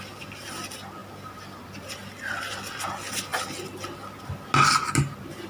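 Soft handling sounds of a wrapper being rolled on a ceramic plate, with a sharp clink about three-quarters of the way through, a metal spoon knocking on the plate, and a lighter knock right after it.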